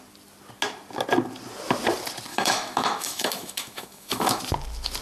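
Irregular sharp clicks and knocks of hard plastic as a 3D-printed lid carrying the mixer motor and impeller is fitted onto a plastic paint mixing cup by gloved hands, with a low thump near the end.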